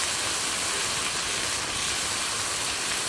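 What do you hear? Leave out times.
Ground turkey sizzling in hot oil in a cast iron skillet over a campfire.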